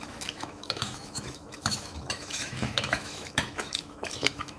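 Metal spoons clinking and scraping against ceramic bowls and plates during a meal, in a string of short, irregular clicks.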